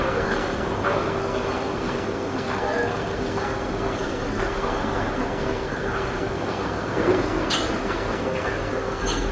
25.05.2009 22:00 kiosk, fußgänger, kleine hunde
empty street, pedestrians passing by, little dogs fighting